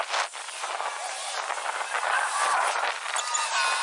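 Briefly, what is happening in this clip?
Footsteps of people walking on a concrete footpath, irregular and close, with outdoor noise and a few short sliding calls or squeals.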